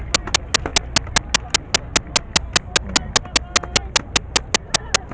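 Steady, evenly spaced clicking, about five or six sharp clicks a second, over a low rumble and faint voices.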